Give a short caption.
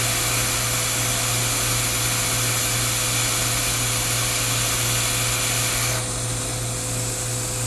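Hot air rework station blowing a steady hiss of hot air onto a small chip on a logic board to desolder it, over a low steady hum.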